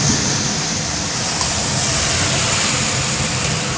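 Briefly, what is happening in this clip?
Roasted whole spices being ground on a shil-nora, a flat grinding stone worked with a stone roller: a steady rough rubbing of stone on stone that swells and eases a few times.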